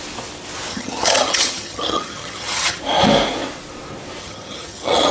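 A man breathing hard and noisily in short gusts, about four of them, sniffing and hissing air through his mouth as the extreme chili heat of a One Chip Challenge chip burns.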